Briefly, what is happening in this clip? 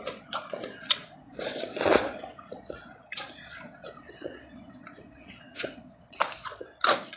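Close-miked eating of spicy rice-noodle salad (tam sua with khanom jeen) by hand: wet chewing with many quick smacks and clicks of the mouth.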